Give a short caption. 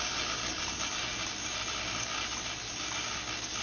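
Rotary die-cutting press running steadily as .002-inch adhesive-backed copper foil feeds through its rollers: a constant low motor hum under an even hiss.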